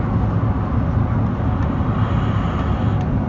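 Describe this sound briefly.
Steady cabin noise inside an Airbus A380 in flight: a low rumble of airflow and its Engine Alliance GP7200 engines.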